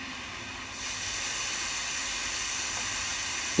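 Butane jet lighter, a Prof angled-neck torch lighter set to high, clicking alight and then its jet flame hissing steadily against an aluminium can. The hiss gets a little louder about a second in and then holds even.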